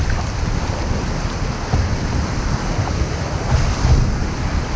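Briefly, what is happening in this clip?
Breaking surf and churning whitewater washing around the camera at water level, with wind buffeting the microphone.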